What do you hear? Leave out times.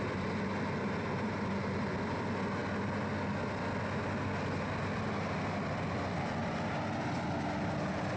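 Versatile 305 tractor's engine running steadily under load while pulling a Case IH 8575 big square baler that is working through wheat straw.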